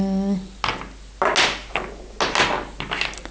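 Small wooden cubes knocking and clacking as they are picked up and set down on a wooden table, several light knocks with the sharpest about one and a half seconds in.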